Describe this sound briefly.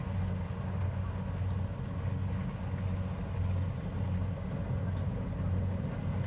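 A farm machine's engine running steadily at constant speed: a low drone with a regular pulse that holds level throughout.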